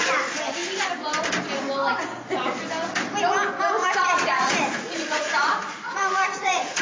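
Children's voices chattering and calling out while they play, with a few short sharp knocks among them.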